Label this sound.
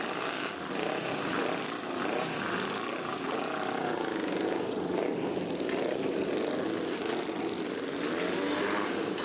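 motorcycle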